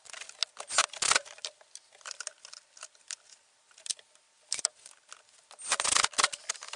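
Scattered clicks and knocks from a plywood bracket and its metal hinge being handled and marked against a wall. About six seconds in comes a short burst from a cordless drill driving a screw through the hinge.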